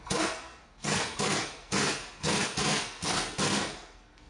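A run of about eight short, sharp metallic impacts, roughly two a second, from tool work on a Hyundai Elantra's front strut and wheel well. The impacts stop about four seconds in.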